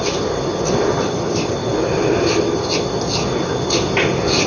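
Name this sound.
knife scraping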